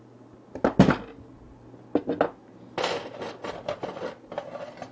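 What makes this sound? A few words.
metal rods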